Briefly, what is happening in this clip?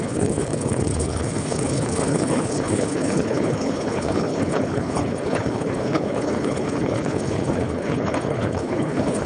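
Steady rush of wind and motorcycle engine and road noise, picked up by a helmet-mounted camera while riding.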